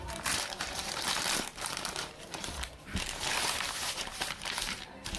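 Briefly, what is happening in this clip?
Plastic courier mailer bag crinkling and tearing as it is slit with a utility knife and pulled open by hand.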